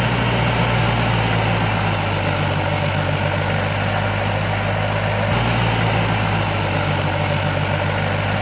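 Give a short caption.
Diesel engine of a TATA backhoe loader running under load.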